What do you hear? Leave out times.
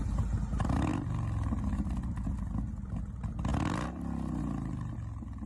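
Customised 1998 Harley-Davidson Softail Heritage's Evolution V-twin being started.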